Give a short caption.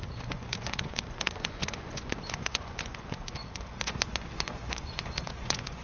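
Spruce-branch campfire crackling, with sharp snaps and pops scattered irregularly throughout over a low steady rumble.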